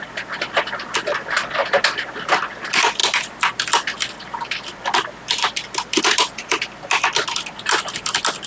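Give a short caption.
Typing on a computer keyboard.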